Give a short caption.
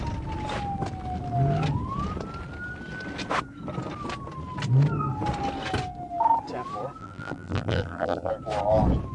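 Police patrol car siren in wail mode. Each cycle rises quickly.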